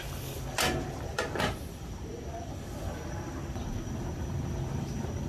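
Aluminium pot lid being put on a cooking pot: a sharp metal clank about a second in, then two lighter clinks close together, over a faint steady low background noise.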